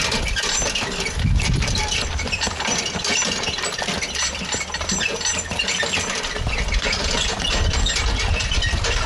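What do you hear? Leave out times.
A horse-drawn forecart and trailed hay tedder rattling and clinking as they roll over a rough dirt yard, with a dense run of metallic clicks and bouts of low rumbling.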